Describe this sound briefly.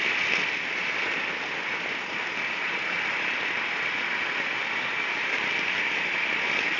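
Onboard sound of a gas-powered racing kart at speed.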